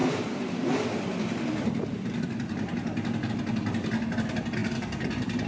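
A car engine idling steadily, an even low hum.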